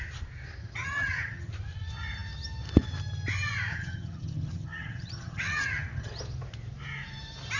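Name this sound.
crow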